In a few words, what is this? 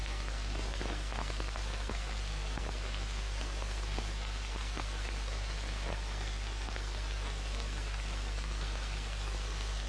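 film hiss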